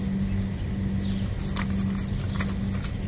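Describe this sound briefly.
Cats eating dry kibble, with many small irregular crunches, over a steady low hum.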